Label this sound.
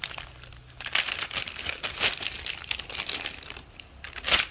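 plastic bag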